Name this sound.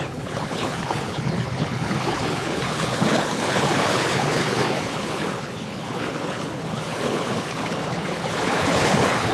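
ocean waves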